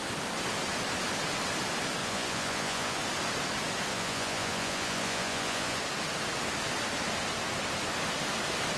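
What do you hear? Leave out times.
Waterfall in spate after heavy rain, its water pouring over a rock cliff in a loud, steady rush.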